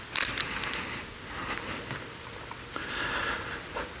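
A single sharp click or knock about half a second in, followed by a few faint ticks, in an otherwise quiet room.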